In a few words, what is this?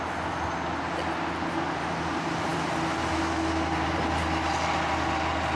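rumble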